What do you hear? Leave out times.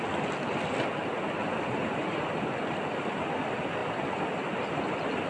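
Steady rushing of flowing river water, even and unbroken.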